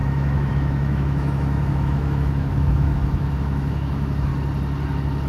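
Compact utility tractor engine running steadily.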